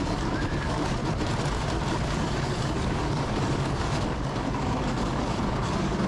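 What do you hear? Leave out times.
Wooden roller coaster train running at speed on wooden track: the wheels give a steady, loud rumble and clatter.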